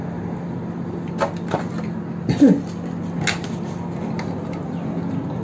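Aluminium foil being handled and crumpled, giving a few sharp crackles between about one and three and a half seconds in. The loudest crackle comes with a brief falling squeak. A steady low hum runs underneath.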